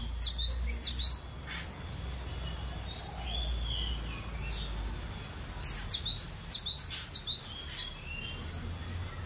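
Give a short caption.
Cinereous tit (glatik batu) singing: six bursts of rapid, high, down-slurred whistled notes, each phrase repeating one note several times in quick succession.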